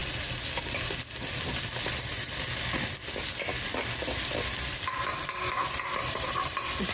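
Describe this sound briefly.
Minced garlic and ginger sizzling in hot oil in a wok, crackling steadily, while a wooden spoon stirs and scrapes them across the pan.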